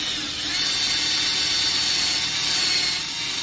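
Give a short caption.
Electric drill running, its whine dipping and rising in pitch as it bores a hole through the car's plastic front panel beside the number plate.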